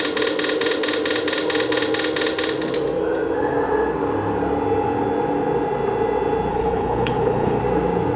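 Susan-1030SMP electric-fishing inverter buzzing with a rapid, regular pulsing while powering a 500-watt halogen test bulb. About two and a half seconds in, the pulsing cuts off with a click, leaving a steady hum, and a single click comes near the end.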